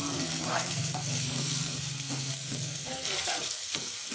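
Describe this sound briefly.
Food frying in oil with a steady sizzle in a non-stick frying pan, stirred and scraped with a wooden spatula.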